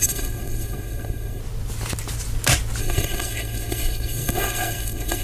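Trading cards handled and shuffled in gloved hands: soft rustling and sliding of card stock, with one sharp click about two seconds in, over a low steady hum.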